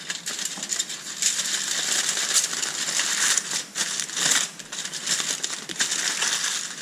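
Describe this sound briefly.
Aluminium foil being crumpled and pressed down by hand as it is folded around a fish head on a baking tray: continuous crinkling and crackling.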